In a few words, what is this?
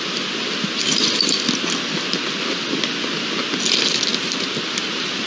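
deer antlers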